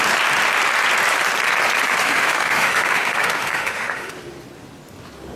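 Theatre audience applauding, the clapping thinning out and dying away about four seconds in.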